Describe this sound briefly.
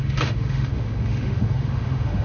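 Metal spatula clicking and scraping on a flat steel burger griddle over a steady low rumble.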